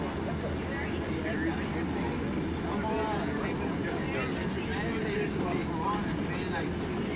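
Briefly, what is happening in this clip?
MBTA Green Line light-rail train running through the subway tunnel, heard from inside the car: a steady, loud low rumble of wheels on rail and traction motors.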